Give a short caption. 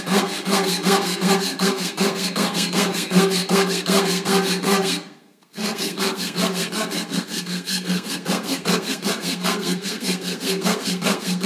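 Japanese pull saw's fine-tooth edge ripping lengthwise down a wooden dowel in rapid, even strokes, over a steady low hum.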